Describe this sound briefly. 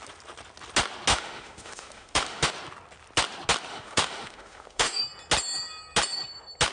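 Pistol fired in rapid strings of two to five shots with short pauses between target arrays. After some shots a steel target rings briefly as it is hit.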